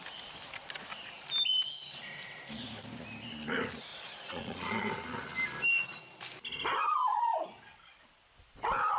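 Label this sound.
dog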